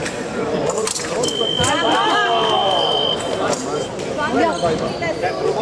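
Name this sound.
scoring machine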